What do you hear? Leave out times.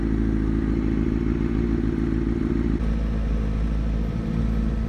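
Sport motorcycle engine running at low riding speed, heard from the rider's own bike, over a steady low wind rumble.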